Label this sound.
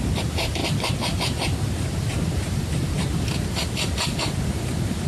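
palette knife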